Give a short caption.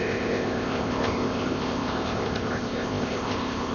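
Komatsu WB93R backhoe loader's diesel engine running with a steady hum as its boom moves and the bucket is lowered, over crowd chatter.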